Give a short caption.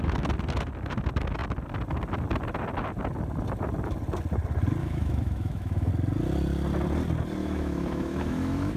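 Small dirt bike engine running under way.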